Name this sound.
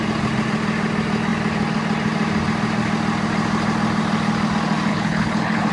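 truck engine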